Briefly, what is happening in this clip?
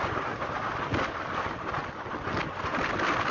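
Wind and road noise from a car driving at speed on a highway, with wind buffeting the microphone.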